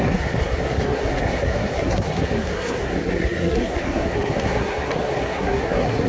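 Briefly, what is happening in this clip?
Wind buffeting the microphone of a Zero 10 electric scooter ridden at speed, over the rumble of its tyres on tarmac. A faint steady whine runs underneath.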